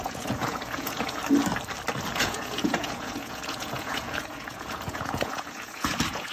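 Pot of beef boiling on a stovetop, the liquid bubbling steadily, with scattered knocks against the pot; the loudest comes a little under one and a half seconds in.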